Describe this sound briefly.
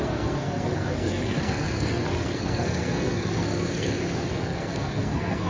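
Crowd of people talking on a busy street, voices mixed together, over a steady low hum.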